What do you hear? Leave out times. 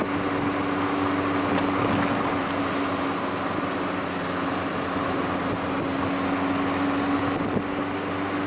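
A car driving along a road: a steady engine hum over road noise.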